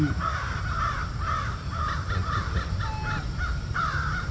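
Animal calls: a rapid run of short repeated notes, about four a second, over a steady low rumble.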